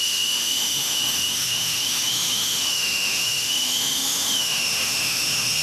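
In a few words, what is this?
power tool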